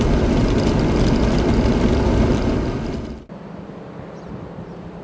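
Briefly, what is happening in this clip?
A vehicle driving on a gravel road, heard from inside: a loud, steady rumble of engine and tyres on gravel.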